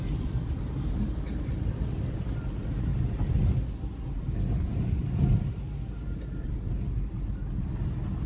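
Steady low noise of a car being driven, engine and tyres heard from inside the cabin, with a couple of slight swells midway.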